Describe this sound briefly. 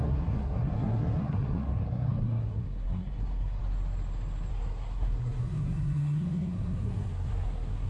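Tow truck's engine and road noise heard from inside the cab while driving.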